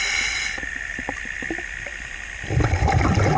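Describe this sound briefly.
A diver breathing underwater through a regulator.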